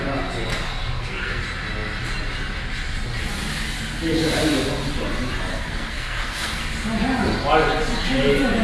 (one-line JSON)
{"title": "大鵬新城, North Dist., Hsinchu City - In the community hall", "date": "2017-10-19 14:45:00", "description": "In the community hall, Many elderly people chatting, Young from all over China, Various languages and accents, Binaural recordings, Sony PCM D100+ Soundman OKM II", "latitude": "24.80", "longitude": "120.95", "altitude": "19", "timezone": "Asia/Taipei"}